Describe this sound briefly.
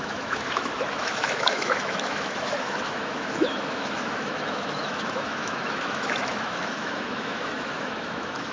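Underwater sound picked up by a submerged camera: a steady rushing hiss of sea water, with scattered faint clicks and a few sharper ticks.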